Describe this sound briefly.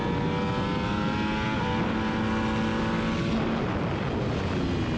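Superbike engine at full throttle, its pitch climbing and breaking at each upshift, under heavy wind rush on an onboard camera.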